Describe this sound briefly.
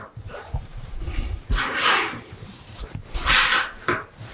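A hand tool scraping and pressing against painted sheet steel in several separate strokes, as a folded corner of standing-seam roof flashing is worked closed.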